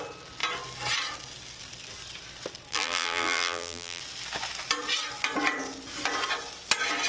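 Metal spatulas scraping and scooping across the steel top of a Blackstone griddle as hash browns are lifted off, over the sizzle of frying food. The scraping comes in repeated strokes, with a few sharp clicks of spatula on steel.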